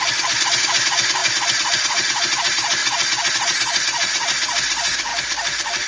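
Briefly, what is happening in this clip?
Wooden model steam engine running on compressed air.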